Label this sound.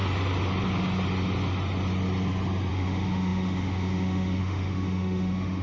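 combine harvester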